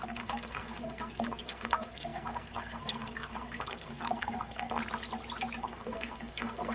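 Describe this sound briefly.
Hummingbird Playground garden fountain splashing: thin jets of water falling as a steady patter of drops and trickles into its basins, over a faint steady hum.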